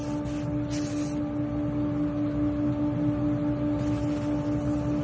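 Wood lathe running with a steady motor hum, while a hand-held turning tool cuts the spinning spoon blank with a hiss of shavings that brightens briefly about a second in.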